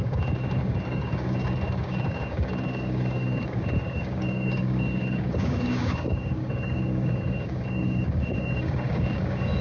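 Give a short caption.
Kubota U25 mini excavator's 21 hp diesel engine running as the machine travels on its rubber tracks.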